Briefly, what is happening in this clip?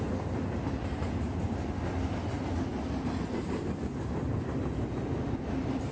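Double-stack container cars of a freight train rolling past close by: a loud, steady rumble of steel wheels on rail with a steady droning tone and a few sharp clicks.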